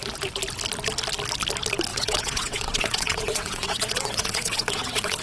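A thin stream of water pouring and splashing steadily from the small orange pipe outlet of a homemade DC submersible water pump.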